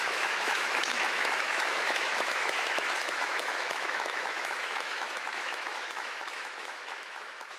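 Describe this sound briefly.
Audience applauding.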